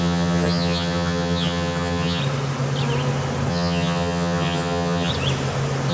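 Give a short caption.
Honey bees buzzing around an opened hive.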